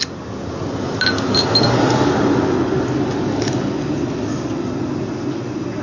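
A handful of light metal clinks as the nested socket rings of a multi-size ratchet wrench are handled. A low rumbling background noise swells up about half a second in and stays, louder than the clinks.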